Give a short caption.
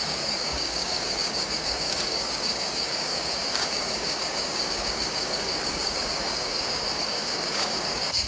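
Insects chirring in a steady, high-pitched chorus with a fast shimmer.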